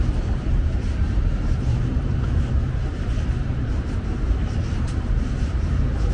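Steady low rumble of city traffic, with a faint hum that comes and goes.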